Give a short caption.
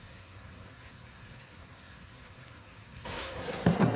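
Steady rain falling on leaves and puddles: an even hiss with scattered faint drop ticks.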